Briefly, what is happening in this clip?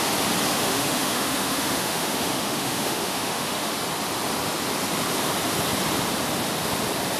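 Lake waves breaking and washing up over a flooded sand beach: a steady rushing sound.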